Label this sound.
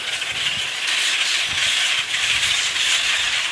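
bird flock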